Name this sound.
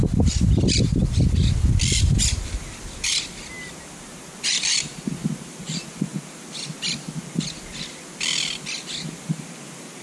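bird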